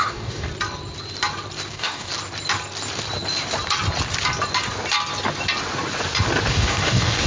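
A pair of heavy horses walking past pulling a plough: irregular hoof falls with clinking of harness chains. Near the end a rustling hiss grows as the plough passes close, cutting through stubble and soil.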